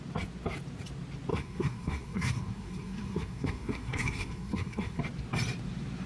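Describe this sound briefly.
Kitchen knife chopping on a wooden cutting board while cutting tomatoes and mozzarella.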